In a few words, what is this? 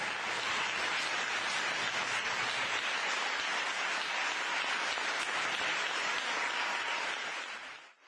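applause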